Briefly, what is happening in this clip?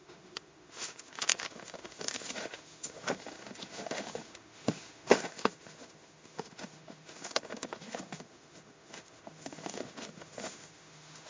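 Handling noise: irregular rustling and crinkling of packaging with many sharp knocks and taps, as things are moved about close to the phone's microphone.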